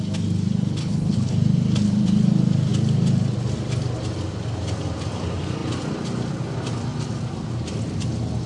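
A low, engine-like rumble, most likely a motor vehicle, that swells for a few seconds and then eases to a steady hum. Over it comes a steady run of faint high ticks, about three a second.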